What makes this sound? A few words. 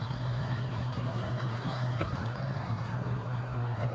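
outboard motor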